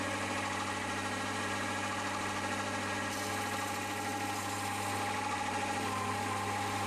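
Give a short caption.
Chinese mini lathe running at about 750 rpm, a steady motor and gear whine with a low hum.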